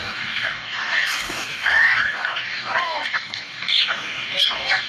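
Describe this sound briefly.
Captive birds squawking.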